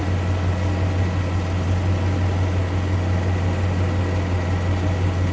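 Chevrolet engine idling steadily with the air conditioning running at full fan and coldest setting, as refrigerant oil is fed into the low-pressure side. A steady low drone with a faint steady high tone over it.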